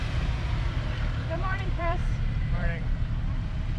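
Steady low rumble of a Jeep Wrangler running at low speed, with faint voices talking in the background.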